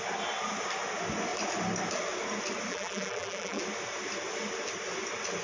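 Wooden rolling pin rolling out chapathi dough on a round rolling board: a steady soft rubbing hiss with light taps about every half second as the pin goes back and forth.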